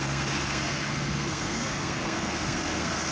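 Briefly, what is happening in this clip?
Distant BK 117 rescue helicopter approaching, a faint steady engine drone mixed with road traffic.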